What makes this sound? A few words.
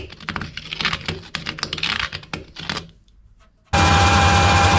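lathe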